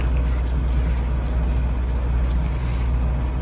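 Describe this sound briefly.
A steady low hum, with a few faint clicks of kittens eating wet food from a metal dish.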